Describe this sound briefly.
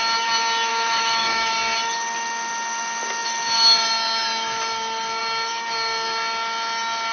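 Table saw running with a steady whine from its spinning circular blade while wooden strips are ripped along the fence, the cutting noise swelling as each piece feeds through.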